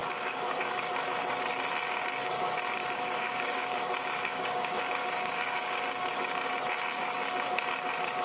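Hanomag Kommissbrot gearbox running in reverse gear on a test run after repair, its gears meshing with a steady whine over a dense mechanical whir.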